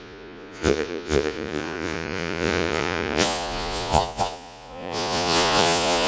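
Airsoft gunfire in an indoor arena: single sharp cracks about half a second in, then a quick cluster of shots around three and a half seconds in, followed by denser noisy din of the game.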